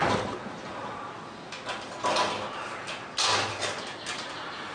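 Handling noise from the tape measure and the wooden frame: several short scrapes and knocks, the loudest about three and a half seconds in.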